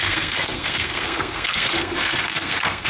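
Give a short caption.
Artificial flower stems and leaves rustling and crinkling in irregular bursts with small crackles as they are tucked and adjusted by hand in a floral arrangement.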